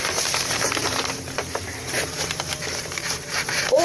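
Brown paper bag rustling and crinkling faintly as it is handled, with scattered small crackles.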